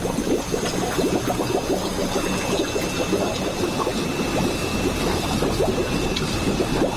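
Water splashing and trickling steadily as it runs from an inlet pipe into a shallow, nearly empty concrete fish-farm tank. A thin, steady high whine sits over the splashing, and a low rumble comes in about four and a half seconds in.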